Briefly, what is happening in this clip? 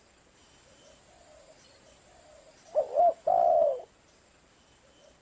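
Spotted dove (Streptopelia chinensis) cooing.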